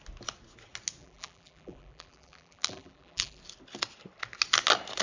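Protective wrapping on a laptop power brick being picked at and peeled by hand: scattered crinkles and sharp clicks, coming thicker near the end as the wrap starts to tear.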